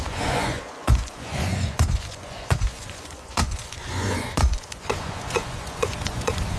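Heavy chopping blows of stone into a carcass, about one a second, each with a dull thud. About four and a half seconds in they give way to lighter, quicker knocks, about two a second.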